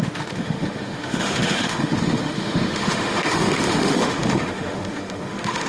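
Wind buffeting the microphone while riding a chairlift: a rough, crackling rush that swells for about a second near the middle.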